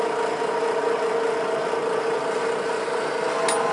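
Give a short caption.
A drill press motor runs with a steady hum while a small bit drills a pilot hole in a metal piece clamped in its vise.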